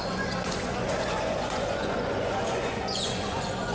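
Badminton rallies in a large hall: scattered sharp clicks of rackets striking shuttlecocks over a steady din of distant voices, with a brief shoe squeak on the court floor about three seconds in.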